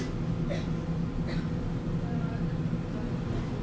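Duewag R1.1 low-floor tram running between stops, heard from inside the car: a steady low hum, with a few brief sharp higher sounds in the first two seconds.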